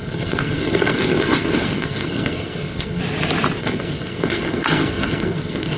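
Dry lumps of pure cement being crushed and crumbled by hand: a soft gritty crumbling with scattered small sharp cracks as pieces snap apart, the loudest about five seconds in, and crumbs pattering down into cement powder.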